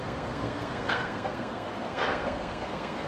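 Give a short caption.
Wind buffeting the microphone over water churned by a ship's side launch.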